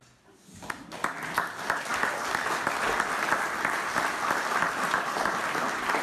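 Audience applauding: the clapping starts about a second in and quickly builds to a steady, loud round.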